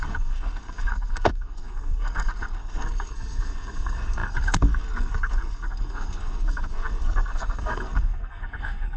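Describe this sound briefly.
Mountain bike riding fast down a dirt trail: wind buffets the bike-mounted microphone while the tyres roll over dirt and roots and the bike rattles over the bumps.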